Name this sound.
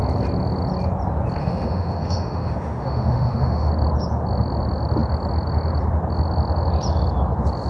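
insect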